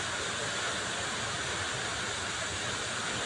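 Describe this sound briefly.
Steady, even rush of a tall waterfall pouring into its plunge pool.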